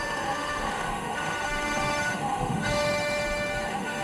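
APSX Spyder desktop CNC mill facing the top of a block with a small end mill: the spindle gives a steady high-pitched whine with cutting noise. The whine dips briefly about every one and a half seconds.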